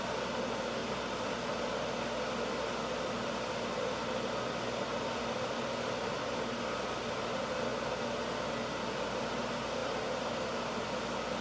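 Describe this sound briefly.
Sprinkler system pump running: a steady hum with hiss that does not change.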